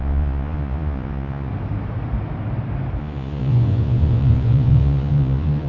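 Steady city traffic rumble, joined about halfway through by the low, even hum of a nearby vehicle engine that grows a little louder and holds.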